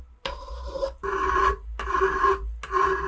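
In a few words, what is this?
metal file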